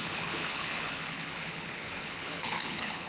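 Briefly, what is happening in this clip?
Car-wash pressure washer spraying water into a snowmobile fuel tank to clean out the inside.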